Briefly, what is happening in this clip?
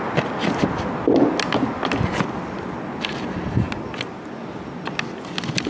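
Handling noise from a camera being positioned and steadied: irregular light clicks, taps and knocks, with a few brief rubbing sounds.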